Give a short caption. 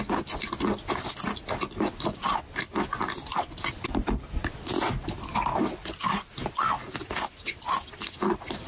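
Close-miked biting and chewing of wet chalk paste.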